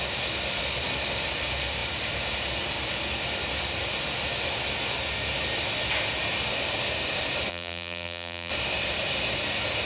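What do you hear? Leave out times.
Gas burners of glassworking furnaces and a glory hole running with a steady, loud rushing hiss.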